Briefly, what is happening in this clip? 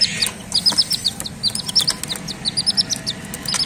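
Domestic chicken chicks peeping: runs of short, high-pitched chirps in quick succession, over a steady low hum and a few sharp clicks.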